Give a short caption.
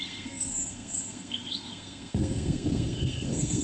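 Small birds chirping over faint background noise.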